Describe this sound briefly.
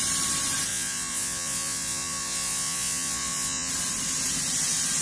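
WXC80S bar peeling machine and JY100 straightening machine running together on a steel bar production line: a steady machinery hiss.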